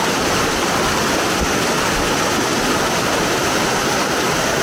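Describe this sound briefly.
Rocky mountain stream rushing over stones: a steady, even rush of water.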